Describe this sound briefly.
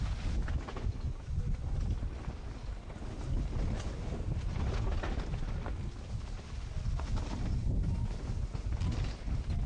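Wind buffeting a helmet-mounted action camera's microphone on a fast mountain-bike descent, mixed with the tyres running over dirt and dry leaves and the full-suspension bike rattling and knocking over bumps and roots.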